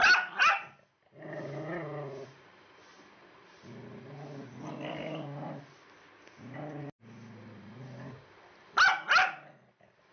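Dogs squabbling: long, low growls come again and again, broken by two sharp barks right at the start and two more about nine seconds in, which are the loudest sounds.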